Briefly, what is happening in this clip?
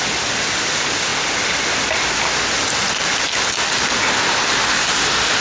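Steady outdoor background hiss.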